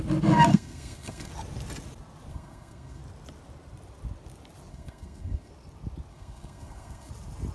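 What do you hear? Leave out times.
Wooden nuc box and frames being handled.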